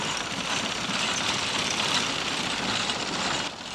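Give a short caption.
Horse-drawn sickle bar mower running through thick hay, its reciprocating knife giving a fast, steady clatter that grows louder as the team comes closer.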